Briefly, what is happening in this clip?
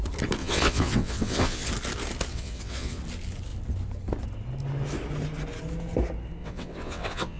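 Trading-card packaging being torn open and handled by hand: tearing and crinkling, with scattered taps and clicks.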